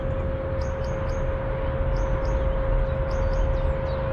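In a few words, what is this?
bird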